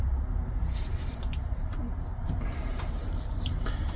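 Soft handling noise from gloved hands turning a folding knife over, with a few faint clicks, over a low steady hum.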